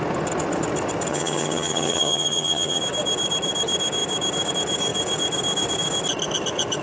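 Metal lathe running while a carbide-insert tool cuts the edge of a spinning steel gear blank. A steady high-pitched whine from the cut sets in about half a second in and breaks into a rapid pulsing near the end.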